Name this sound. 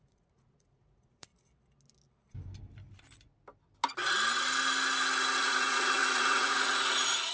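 band saw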